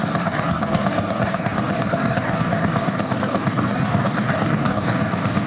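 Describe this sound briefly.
1937 Lanz Bulldog Model N tractor's single-cylinder two-stroke hot-bulb engine running as the tractor drives along, with a steady, rapid beat of separate firing pulses.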